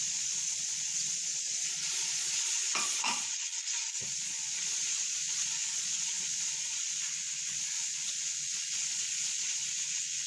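Freshly grated carrots sizzling in hot oil with sautéed onion and garlic in a stainless steel pot, stirred with a wooden spoon. A brief sharp sound comes about two and a half seconds in.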